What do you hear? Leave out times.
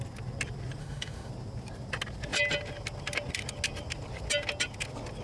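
A screwdriver and metal terminal lugs in a 240 V AC disconnect box clicking and clinking while stranded conductors are worked and the lug screws are tightened. Scattered small clicks.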